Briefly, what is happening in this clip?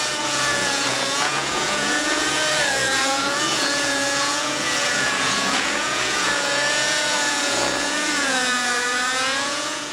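Outrage Velocity radio-controlled helicopter's nitro engine and rotor blades running hard through aerobatics. The pitch keeps rising and falling as the engine and rotors load and unload in the manoeuvres.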